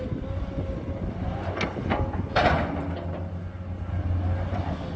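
Komatsu PC210 crawler excavator's diesel engine working steadily as it digs and lifts its bucket. A few sharp knocks are heard, the loudest about two and a half seconds in.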